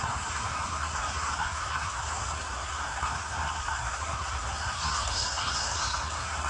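Steady outdoor ambience of an insect chorus mixed with running creek water, with a few short high chirps about five seconds in.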